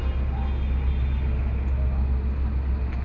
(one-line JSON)
{"title": "漁人碼頭, Kaohsiung City - In the dock", "date": "2014-05-21 18:10:00", "description": "In the dock, china Tourists, Sound from Ferry\nSony PCM D50+ Soundman OKM II", "latitude": "22.62", "longitude": "120.28", "altitude": "3", "timezone": "Asia/Taipei"}